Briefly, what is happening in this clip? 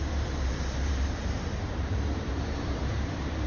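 Steady low rumble of road traffic and idling car engines around a car stopped in queued traffic.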